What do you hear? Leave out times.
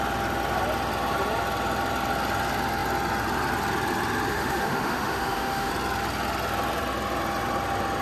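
Cummins Onan 5500 RV generator running at a steady speed, its newly replaced fuel pump fitted to cure the fault code 36 shutdowns.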